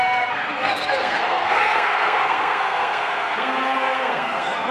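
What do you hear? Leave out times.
Basketball game sound in a large arena: the ball dribbling on the hardwood court and sneakers squeaking, over steady crowd noise and shouting.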